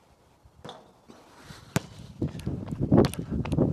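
A basketball shot hits the hoop with a single sharp clank about two seconds in. Footsteps on the hard court follow as the missed ball is chased, with the ball bouncing.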